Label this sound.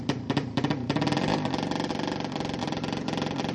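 motorcycle engine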